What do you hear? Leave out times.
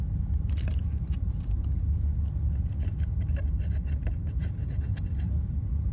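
Metal oyster pick scraping, tapping and clicking against oyster shells on a rock as the oysters are pried open, with a steady low rumble underneath.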